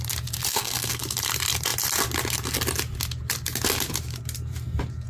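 Wrapper of an Upper Deck hockey card pack being torn open and crinkled, in irregular rips and rustles with the loudest a little under a second in and around two seconds in.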